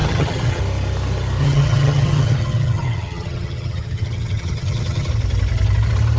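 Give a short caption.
A motor vehicle's engine running steadily while driving along a dirt trail, its note rising and falling a few times with the throttle.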